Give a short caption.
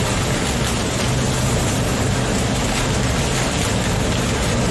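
Food sizzling steadily in a pan on an induction hob, with occasional clicks and rustles as dry fideuá noodles are poured in from a plastic bag. A kitchen extractor hood fan hums underneath.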